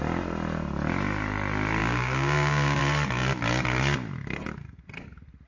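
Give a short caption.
Quad (ATV) engine revving as it spins through mud.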